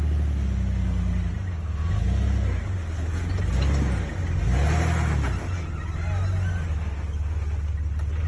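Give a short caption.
Jeep engine running at crawling speed, its pitch rising and falling again and again as it is throttled over rocky trail, with a few sharp knocks along the way.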